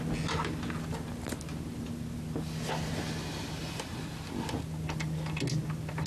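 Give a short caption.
Scattered clicks, taps and handling knocks of a hand working at the front of a stereo receiver.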